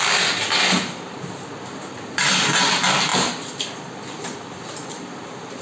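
A cardboard appliance box being unpacked: plastic packing straps and tape cut and pulled off, the cardboard scraping and rustling. Two loud noisy stretches of about a second each, near the start and about two and a half seconds in.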